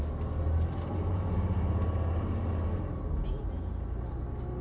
Sound effects > Vehicles
2007 New Flyer D40LFR Transit Bus (Voith transmission) (MiWay 0735)
I recorded the engine and transmission sounds when riding the Mississauga Transit/MiWay buses. This is a recording of a 2007 New Flyer D40LFR transit bus, equipped with a Cummins ISL I6 diesel engine and Voith D864.5 4-speed automatic transmission. This bus was retired from service in 2025. This specific bus has an odd-sounding transmission that produces a lower pitched noise when in 3rd gear, similar to the transmissions on Mosgortrans' LiAZ-5292 buses in Moscow. Mosgortrans bus 07343 sounds fairly similar to this clip of MiWay 0735.
bus, cummins, d40, d40lf, d40lfr, driving, engine, flyer, isl, mississauga, miway, new, public, ride, transit, transmission, transportation, truck, voith